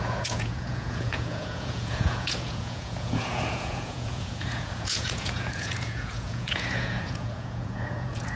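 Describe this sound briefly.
Footsteps through an overgrown yard, heard as faint, irregular crackles and snaps over a low steady hum.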